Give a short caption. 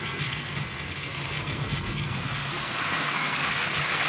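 Battery-powered 1975 LEGO 182 train running on its plastic track, heard from a camera riding on the train: a steady motor hum with the rattle of wheels on the rails.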